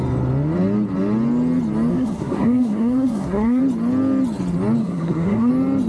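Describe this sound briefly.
Ski-Doo Summit Expert Turbo snowmobile's turbocharged two-stroke engine running hard as the sled is ridden through snow, revving up and dropping back again and again as the throttle is worked. The sled is new and still in its break-in miles.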